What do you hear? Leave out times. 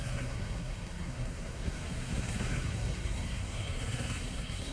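Busy street traffic: vehicle engines running and passing in a steady, loud mix with a heavy low rumble.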